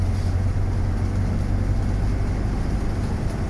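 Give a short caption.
Bus running on the road: a steady low engine drone with road rumble.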